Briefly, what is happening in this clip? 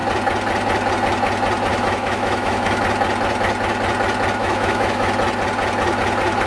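Lister CS 6/1 slow-speed single-cylinder diesel running steadily with an even beat, driving a generator that is making power.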